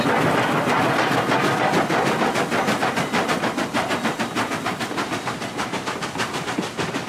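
Southern Railway 4501 steam locomotive chuffing, its exhaust beats coming evenly at about four to five a second. The beats grow fainter through the second half as the engine moves off.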